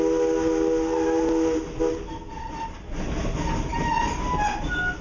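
Steam locomotive whistle of Viscose #6 sounding a steady chord of several notes, cutting off about one and a half seconds in. Then the rumble and clatter of the passenger car rolling along the track grows louder.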